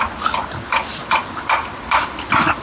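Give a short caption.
Snow crunching underfoot as a small dog plays with a rope toy.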